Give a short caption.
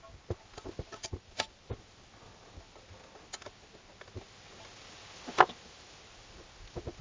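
Irregular sharp metallic clicks and light knocks as a gear and small steel parts are handled and seated on shafts inside an aluminium motorcycle engine crankcase.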